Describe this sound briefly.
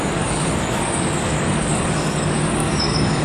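Steady city traffic noise, a continuous rumble of road vehicles.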